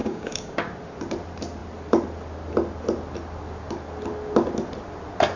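Irregular small metallic clicks and taps of a screwdriver turning out the screws of a motorcycle carburetor's top cap, with a few sharper knocks among them.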